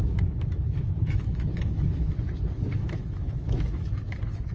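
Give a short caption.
Road and engine rumble of a moving car heard from inside the cabin, with scattered light clicks and rattles.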